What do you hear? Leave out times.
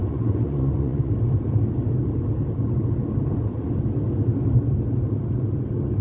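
Steady low road rumble heard from inside a moving car.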